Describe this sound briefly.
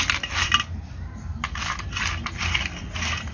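Hands mixing cut crab pieces in a steel plate.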